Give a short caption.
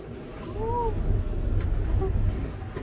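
Steady low rumble inside a moving cable-car cabin, with quiet voices of other passengers now and then.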